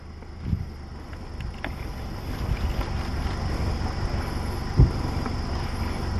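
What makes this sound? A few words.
vehicle engine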